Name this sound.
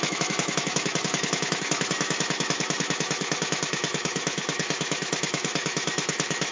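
model engine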